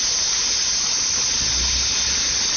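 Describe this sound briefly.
Cashew nut peeling machine starting up: a short loud burst.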